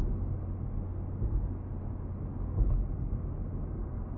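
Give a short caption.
Road and engine rumble of a moving car heard from inside the cabin, low and steady.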